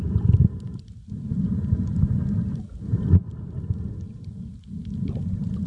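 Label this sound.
underwater water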